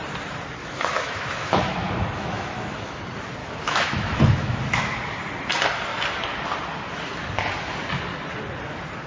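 Ice hockey play in an indoor rink: sharp cracks and thuds of sticks and puck on the ice and boards, about eight over the stretch, over a steady rink background hum. The sound cuts out for an instant near the end.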